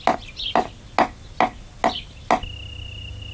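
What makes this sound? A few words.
chopping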